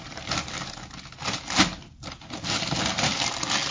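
Crinkling and crackling of frozen greens and fruit being broken up by hand inside a blender jar: a run of small rustles and snaps that grows busier in the second half.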